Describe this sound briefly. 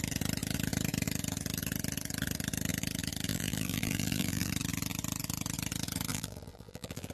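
Steady low rumbling noise, with water sloshing as gloved hands grope for prawns in shallow muddy water.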